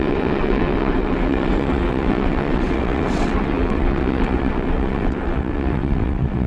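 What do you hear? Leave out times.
Railway coaches of a departing excursion train rolling away over jointed track and points, a steady rumble of wheels on rail that slowly fades as the train draws off.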